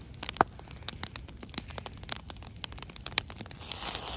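Wood fire of charred stumps and logs crackling, with irregular sharp pops. There is a brief rustling noise near the end.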